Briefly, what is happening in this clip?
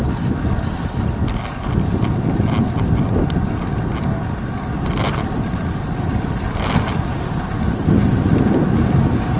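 Wind buffeting and road rumble on a handlebar-mounted action camera as a bicycle rolls over wet city asphalt, with a few sharp knocks from bumps in the road.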